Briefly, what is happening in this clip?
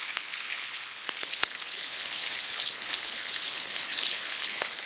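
Bacon rashers and beef burger patties sizzling on a hot stone slab over a wood fire.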